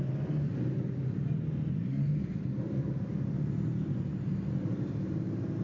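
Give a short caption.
A column of motorcycles riding past one after another, several engines running at once and revving up and down as the bikes pass.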